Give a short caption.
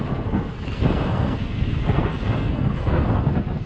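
Wind buffeting an action camera's microphone: a loud, rumbling rush that surges and dips unevenly.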